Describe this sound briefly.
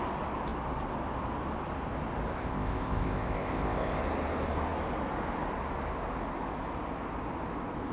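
Road traffic.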